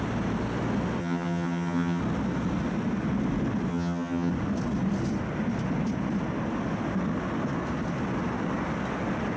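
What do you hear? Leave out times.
Tram heard from on board, setting off from a stop and running along the street: a steady rumble of wheels on rail and motors.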